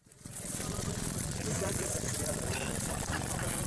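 Trials motorcycle engines idling with a steady low pulsing, fading in over the first half second, with voices chatting in the background.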